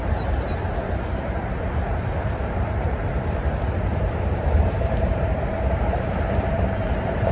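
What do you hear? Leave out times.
Steady highway traffic noise, a low rumble.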